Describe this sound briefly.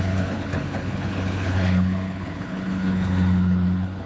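Kubota DC70 rice combine harvester running under load as it cuts and threshes rice.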